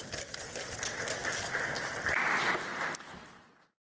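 Audience applauding, a dense patter of clapping that fades away near the end.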